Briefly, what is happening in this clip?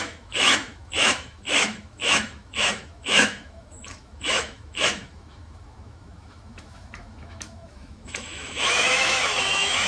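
Milwaukee cordless drill boring into a lathe bed.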